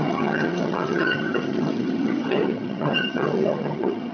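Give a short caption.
Inside a JR Kyushu 415 series (1500 subseries) electric train car.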